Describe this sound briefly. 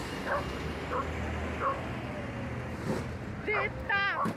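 A dog barking repeatedly.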